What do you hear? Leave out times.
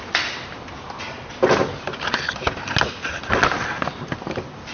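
Scattered metallic clicks and knocks of hand tools and valvetrain parts as a new rocker arm is fitted into an open cylinder head under the camshaft.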